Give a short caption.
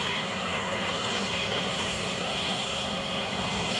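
Cummins M11 10.8-litre inline-six diesel of a 1997 Ford LT9513 semi tractor running steadily as the truck drives slowly.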